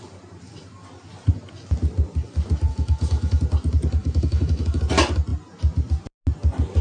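Computer keyboard keys tapped in quick succession, several a second, starting about one and a half seconds in, with a short break and a few more taps near the end: a step key being pressed over and over to walk through code in a debugger.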